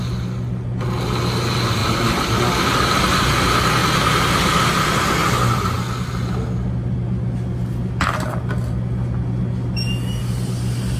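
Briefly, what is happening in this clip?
Glass countertop blender puréeing tomato, onion and green pepper with water and spices.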